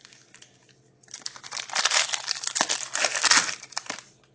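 Plastic wrapper of a hockey card pack crinkling and tearing as the pack is opened by hand. A few faint ticks come first, then about three seconds of dense crinkling starting about a second in.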